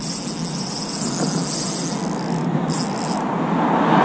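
Drag of a Tubertini Ryobi Arias 2000 spinning reel giving line to a hooked carp: a high, rapid buzz of clicks that runs for about two and a half seconds, stops, and comes back briefly about two and a half seconds in. Wind noise on the microphone rises near the end.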